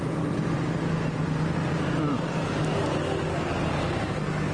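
An engine running steadily at a constant pitch, a low drone under a general roadside noise.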